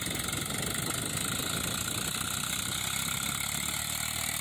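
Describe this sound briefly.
Eicher 380 tractor's diesel engine running steadily under load as it puddles a flooded paddy field on cage wheels.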